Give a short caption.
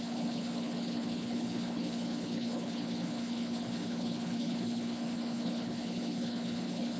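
Cotton candy machine running, its motor and spinning head spinning out sugar floss with a loud, steady hum of several tones.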